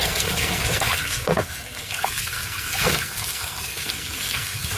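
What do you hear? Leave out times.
Tap water running and splashing into a sink while pieces of patin fish are washed in a basin.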